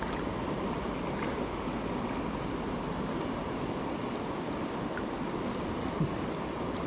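Mountain river water rushing steadily over rocks, with a few small clicks a little before the end.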